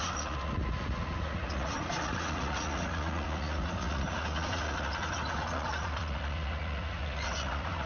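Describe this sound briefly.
Heavy diesel earthmoving machinery, a bulldozer and dump trucks, running steadily under load.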